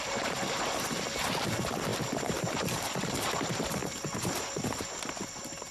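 Hoofbeats of several ridden horses on dusty ground, a dense clatter that fades away near the end as the horses move off.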